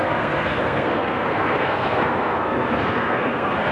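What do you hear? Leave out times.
Jet airliner engines running at takeoff power on the runway: a steady, loud rush of engine noise.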